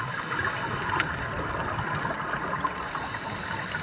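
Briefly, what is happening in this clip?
Scuba diver's exhaled bubbles and regulator breathing heard through an underwater camera housing: a continuous bubbling hiss that swells louder in several long gurgling bursts.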